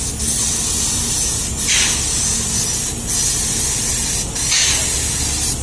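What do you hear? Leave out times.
Paint spray gun hissing steadily as it coats a steel ship hull.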